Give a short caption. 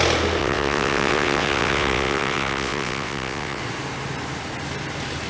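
A small engine running steadily.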